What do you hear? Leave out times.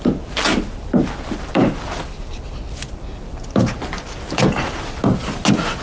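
Footsteps and the taps of a wooden crutch on a wooden floor in a small room: about ten uneven knocks.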